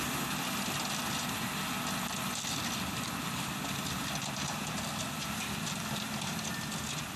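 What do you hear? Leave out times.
New Holland TM165's six-cylinder diesel engine running steadily under load as it pulls and drives a twin-row sugar beet harvester, with the harvester's beet-handling machinery clattering and knocking throughout.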